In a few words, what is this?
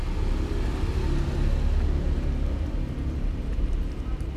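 traffic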